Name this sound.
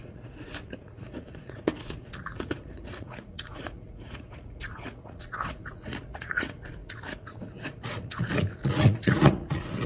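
ice chewing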